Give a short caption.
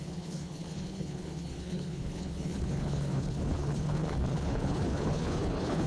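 FPV multirotor drone's electric motors and propellers buzzing as heard by its onboard camera, a steady pitched hum that wavers slightly.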